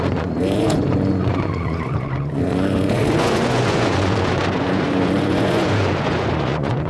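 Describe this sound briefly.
1968 Corvette's V8 engine driven hard, revving up and falling back again and again as it accelerates and lifts, over a steady rush of wind and road noise.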